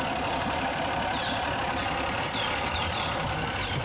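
Fishing boat's 200-horsepower outboard motor running steadily as the boat moves along the river. A bird calls over it with several short falling whistles, and there is one brief knock near the end.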